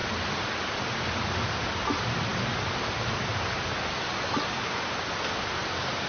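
Steady, even hiss of outdoor forest ambience, with a few faint short ticks about every two and a half seconds.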